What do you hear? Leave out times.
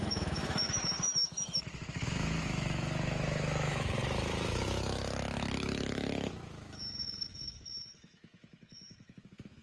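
Coleman CT200U-EX mini bike's modified single-cylinder engine running close by, warm after a start.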